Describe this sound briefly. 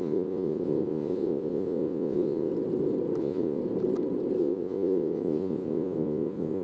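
Steady rolling noise of a bicycle riding across stone paving slabs, with a few faint ticks.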